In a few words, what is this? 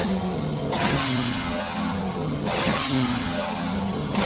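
motorcycle engine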